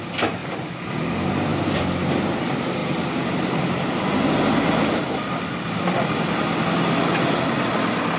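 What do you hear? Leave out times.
JCB backhoe loader's diesel engine running, its speed rising and falling as the hydraulics work the arm and bucket.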